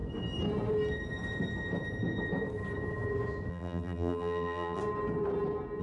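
Historic tram running along its track with a steady rattling rumble, its steel wheels squealing in long, steady high tones that come and go.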